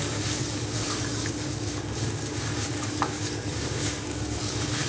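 Plastic-gloved hand squishing chicken pieces through a thick yogurt marinade in a glass bowl: soft wet squelches with a few faint clicks, over a steady low hum.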